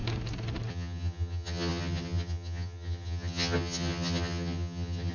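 Water boiling in a glass test tube heated by an induction coil, heard close up: many irregular small pops and ticks of bubbles over a faint steady low hum.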